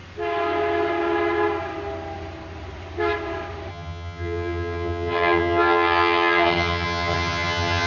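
Amtrak passenger train sounding its multi-chime air horn in separate blasts, two long and one short between them, the pattern of a grade-crossing warning. The train's low rumble swells as it passes near the end.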